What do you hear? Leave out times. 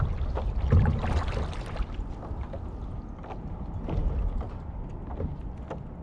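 A paddle stroking through the water beside a stand-up paddle board.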